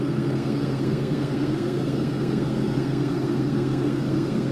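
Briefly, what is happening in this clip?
John Deere combine harvester running steadily while harvesting wheat: a constant low drone that holds the same pitch throughout.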